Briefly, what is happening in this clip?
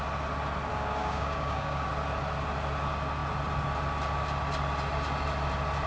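Sugarcane harvester's engine running steadily as the machine drives over the field: a constant low drone with a thin steady whine above it.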